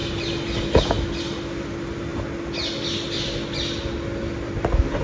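Birds chirping, a busy stream of short, high, downward-sliding calls, over a steady low hum. Two sharp knocks come about a second in and near the end.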